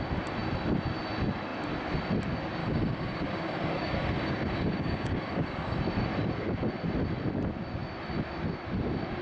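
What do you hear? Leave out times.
Airliner jet engines at taxi power: a steady rumble.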